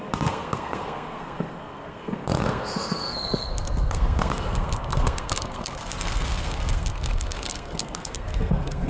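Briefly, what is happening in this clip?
Fireworks exploding.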